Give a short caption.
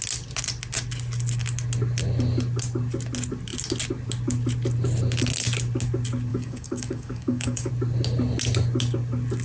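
Protective paper masking being peeled off an acrylic nameplate by hand, with irregular crackling and tearing as the paper lifts from the plastic.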